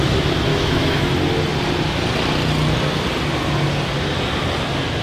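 Steady street traffic noise: motorbikes and other vehicles running along a busy road, with a continuous engine hum.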